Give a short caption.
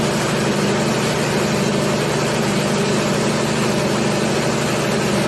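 Ship's emergency generator, an inline six-cylinder diesel engine, running steadily on test after being started from its control panel.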